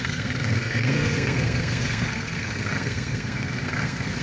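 John Deere outlaw-class racing lawn mower's engine running close up from the driver's seat, with a brief louder surge about a second in.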